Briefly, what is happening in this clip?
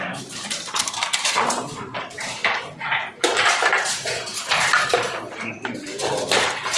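Backgammon checkers clacking as they are picked up and set down on the board, with dice rolled onto it, in an uneven run of sharp clicks.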